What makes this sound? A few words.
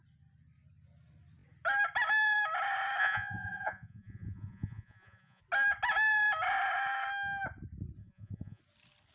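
rooster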